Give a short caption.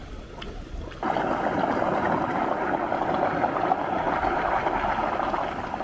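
Volcanic sulfur fumaroles hissing steam, with small scattered ticks and pops from the vents.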